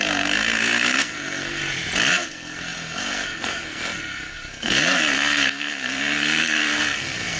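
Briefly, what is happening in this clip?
Honda motocross bike engine heard from the rider's helmet, revving up and down through gear changes and throttle chops as it laps a dirt track.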